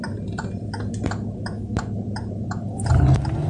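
Rapid, regular ticking, about five clicks a second. About two and a half seconds in it gives way to the low rumble of a car engine as the car pulls away.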